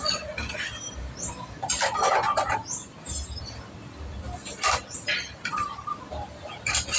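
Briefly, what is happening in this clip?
Dishes being washed and stacked by hand: plates, bowls and cups clattering and knocking against each other at irregular moments.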